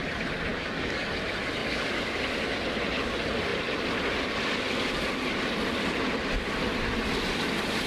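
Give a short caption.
GWR Castle Class four-cylinder 4-6-0 steam locomotive approaching under steam with its train, its sound growing steadily louder as it nears.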